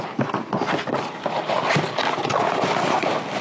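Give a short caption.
A cardboard product box being opened and handled by hand: irregular scrapes, taps and crinkles of the box flaps and the packaging inside.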